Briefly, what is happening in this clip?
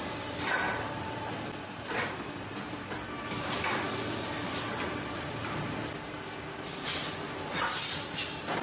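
Automatic blow moulding machine for plastic ball-pit balls running.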